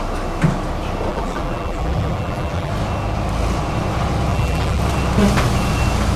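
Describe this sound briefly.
Bus engine drone heard from inside the cabin, growing slowly louder and shifting in pitch a few times as the bus pulls along.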